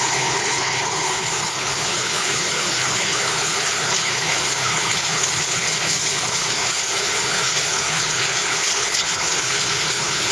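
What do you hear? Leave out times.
Orec AHRC662 walk-behind flail mower running.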